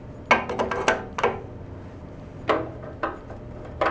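A steel wrench clinking against metal parts of a Kohler K-series engine as it is worked toward a 7/16 nut on the ignition coil. The clicks are short and sharp with a brief ring, several close together in the first second and a half and a few single ones later.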